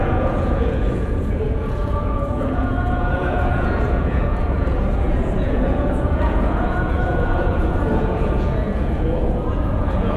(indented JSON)
{
  "title": "Montreal: Square-Victoria Station (rotunda) - Square-Victoria Station (rotunda)",
  "date": "2009-02-20 17:30:00",
  "description": "equipment used: Olympus LS-10 & OKM Binaurals\nSitting in the middle of the rotunda at the foot of the escalator inside the St-Jacques entrance to the Square-Victoria Metro Station. Due to its round shape, the space has a distinct echo that colors the sounds taking place inside and traps the sounds taking place outside. The woman singing is in a long hall about 40 meters away from the rotunda.",
  "latitude": "45.50",
  "longitude": "-73.56",
  "altitude": "25",
  "timezone": "America/Montreal"
}